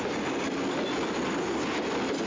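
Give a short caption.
Freight wagons loaded with cylindrical garbage containers rolling past at close range: a steady rumble of steel wheels on rail, with scattered clicks as the wheels cross rail joints.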